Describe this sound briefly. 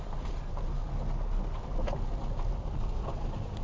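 Dacia Logan driving down a rough unpaved mountain track.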